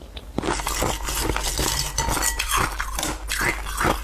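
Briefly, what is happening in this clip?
Close-miked eating sounds.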